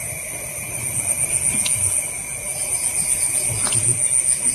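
Night insects chirping in a steady chorus: a high, rapidly pulsing trill over a lower steady buzz, with faint rustling and a couple of soft clicks.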